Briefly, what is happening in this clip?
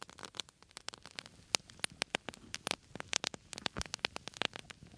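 Campfire crackling and popping.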